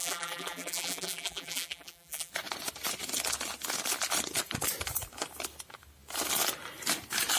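Small clear plastic bags of plastic game tokens crinkling and rustling as they are handled, in irregular crackles with a couple of short pauses.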